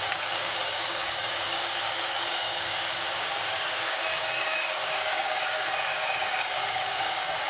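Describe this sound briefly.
Horizontal band sawmill running with its blade sawing through a log: a loud, steady hiss with a high whine, unchanging throughout.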